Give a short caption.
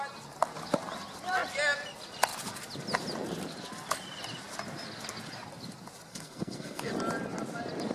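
Field hockey sticks striking a hard ball: several sharp cracks spaced irregularly, with players' shouted calls between them.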